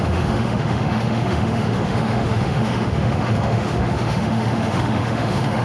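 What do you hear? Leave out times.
Grass chopper driven by a 6.5 hp petrol engine running steadily, its blades spinning.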